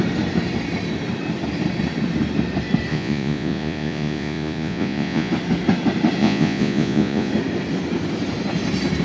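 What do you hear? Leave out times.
Freight train of tank cars rolling past, steel wheels clacking over the rail joints in a steady rhythm.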